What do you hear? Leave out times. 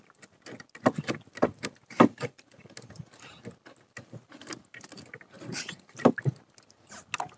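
Small waves slapping against the hull of an inflatable boat in irregular short splashes and taps.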